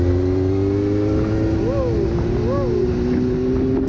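Motorcycle engine running under way, its pitch rising steadily as it accelerates. Two short rising-and-falling whistles about a second apart near the middle.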